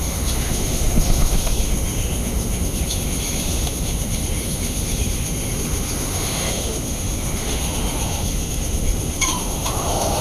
United States Minor Outlying Islands - Bonin Petrel soundscape ...
Sand Island ...Midway Atoll ... Bonin Petrel calls and flight calls ... recorded in the dark sat on the path to the All Hands Club ... lavalier mics either side of a fur covered table tennis bat ... mini jecklin disk ... calls and bill clappering from laysan albatross ... calls from black noddy and white terns ... cricket ticking the seconds ... generators kicking in and out ...